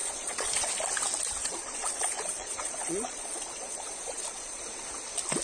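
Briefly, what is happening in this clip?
River water running and trickling steadily.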